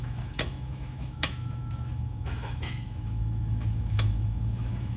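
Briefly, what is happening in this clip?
Hand work among plastic and metal parts in a car's engine bay: a few sharp clicks.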